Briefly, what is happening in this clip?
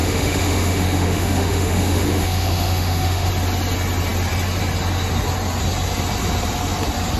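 Steady low drone of aircraft and ground machinery running on an airport apron, a constant deep hum under a wash of mechanical noise.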